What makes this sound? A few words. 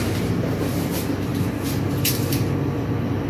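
hum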